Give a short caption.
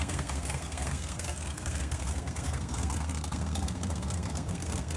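Drag-race pickup truck engines running hard, loud and steady, with abrupt breaks between stretches.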